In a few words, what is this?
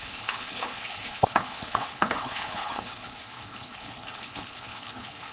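frying sauce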